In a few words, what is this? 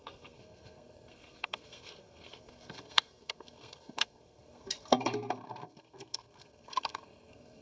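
plastic bottle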